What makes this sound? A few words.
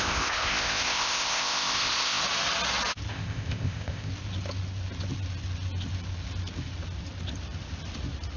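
rain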